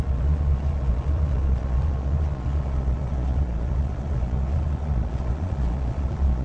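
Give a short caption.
Steady low rumble of a truck's engine and tyres at highway speed, heard from inside the cab.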